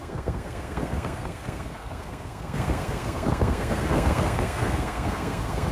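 Wind buffeting the microphone over sea and boat noise: a steady rushing with a heavy low rumble that cuts off suddenly near the end.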